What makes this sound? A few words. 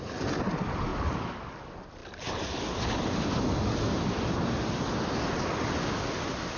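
ocean waves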